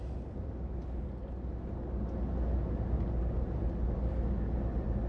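Heavy lorry's diesel engine running at road speed, heard from inside the cab as a steady low rumble with tyre and road noise; it grows a little louder about two seconds in.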